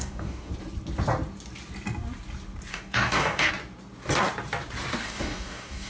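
A thin metal baking sheet being handled on a countertop: a few sharp clattering knocks as it is set down and moved, then quieter rubbing as it is wiped with a paper towel.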